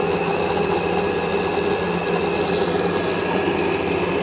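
Electric kitchen machine with a blender jug running steadily, puréeing beetroot: an even motor hum with a steady high whine.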